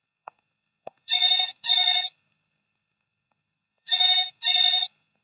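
Novelty vintage-car-shaped telephone ringing in a double-ring pattern, two rings in quick succession, twice.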